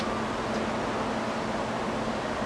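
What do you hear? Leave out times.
Steady hum of an Amera Seiki MC-1624 CNC vertical machining center powered up before homing.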